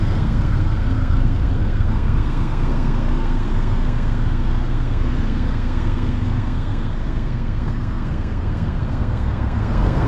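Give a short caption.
Street traffic: a steady hum of cars and motorbikes on the road.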